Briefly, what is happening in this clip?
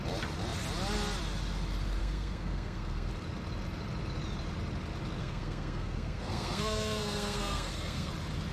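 Bucket truck's engine running steadily with a low rumble, the engine kept running to power the raised aerial boom.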